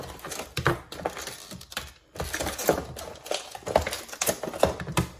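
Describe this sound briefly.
Clear plastic bag and paper packaging crinkling and rustling as a handheld OBD2 scanner and its cables are unpacked.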